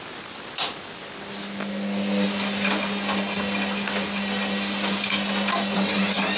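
Gorenje front-loading washing machine starting its spin: a sharp click about a second in, then the drum motor's steady hum comes in and grows louder, with a few light clicks as the drum turns the plush toy. Near the end a whine begins to rise as the drum speeds up.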